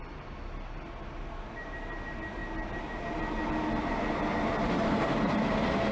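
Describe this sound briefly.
Electric locomotive-hauled passenger train of SBB coaches pulling into a platform.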